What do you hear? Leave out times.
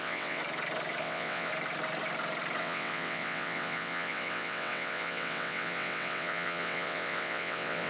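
Land Rover 88 Series III four-cylinder engine idling steadily.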